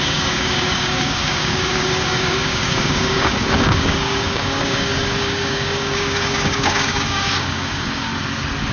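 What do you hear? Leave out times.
Concrete-pouring machinery running steadily: the small petrol engine of a flexible-shaft concrete vibrator and a concrete pump truck.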